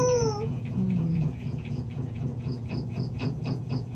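A short high-pitched call that falls in pitch at the very start. Then coloured pencils scratch on a colouring-book page in quick, even strokes, about four a second.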